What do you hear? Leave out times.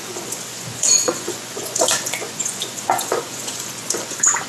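A handful of faint wet squishes, drips and light taps as fingers press a soggy old microfiber cloth-diaper insert down into water in a glass measuring cup.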